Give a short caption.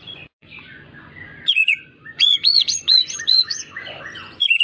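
Male Oriental magpie-robin (kacer) singing energetically: loud, varied phrases of clear whistles and rapid chattering trills, coming in quick bursts with short pauses between them.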